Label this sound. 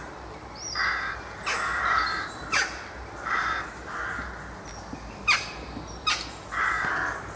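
crow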